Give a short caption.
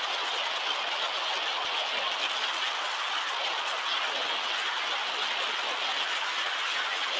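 Steady road and running noise of a car driving along, heard from inside the car, an even rushing sound at a constant level.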